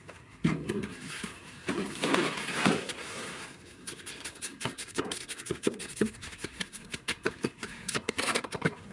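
Soil tipped out of a plastic planter into a wheelbarrow, sliding and thudding in a few rustling bursts. From about three and a half seconds in, a shovel stirs through the soil in the wheelbarrow with many quick crunching scrapes.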